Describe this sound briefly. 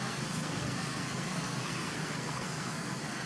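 Steady outdoor background hiss with no distinct animal calls.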